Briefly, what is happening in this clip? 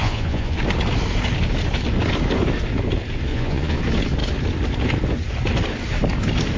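Wind buffeting the microphone: a loud, steady rumble with no clear tones or distinct events.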